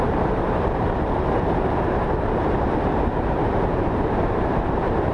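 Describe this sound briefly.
Steady road noise of a vehicle driving at highway speed: an even rumble of tyres on asphalt and wind, unbroken throughout.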